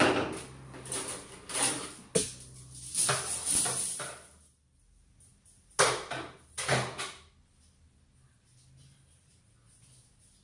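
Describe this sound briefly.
Handling noise of bonsai wire being pulled and worked against the branches.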